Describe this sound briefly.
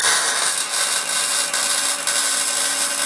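Wire-feed welder arc welding a seam, the gun drawn along at constant speed by a linear actuator.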